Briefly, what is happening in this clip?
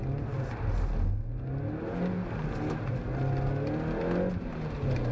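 Mazda MX-5 NB's 1.8-litre four-cylinder engine heard from inside the cabin, pulling hard under acceleration with its pitch rising.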